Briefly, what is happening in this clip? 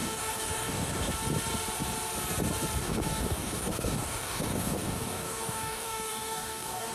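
DJI Spark quadcopter's propellers whining steadily as it hovers, with gusts of wind buffeting the microphone in low thumps.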